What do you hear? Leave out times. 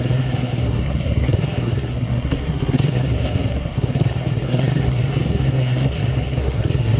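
1980 Honda CB125S's single-cylinder four-stroke engine idling steadily.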